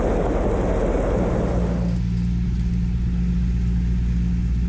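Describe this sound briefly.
Narrowboat engine running steadily, a low even hum.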